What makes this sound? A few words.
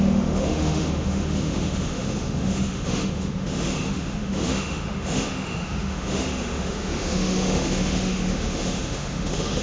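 motorcycle engine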